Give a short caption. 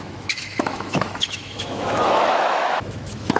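Tennis rally on a hard court.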